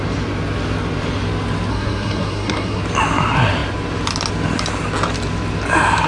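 A Torx socket on a ratchet working the belly-pan fasteners of a BMW S1000XR motorcycle. There are a few scrapes and a short run of sharp clicks about three and a half to four and a half seconds in, over a steady low hum.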